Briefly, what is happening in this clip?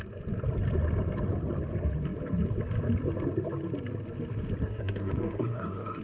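Underwater sound heard through an action-camera housing: a dense, muffled low rumble with bubbly gurgling from a scuba diver's regulator exhaust, and a few faint steady tones above it.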